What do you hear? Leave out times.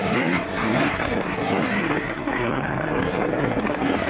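Enduro dirt bike's engine revving up and down as it is ridden hard along a rough forest trail.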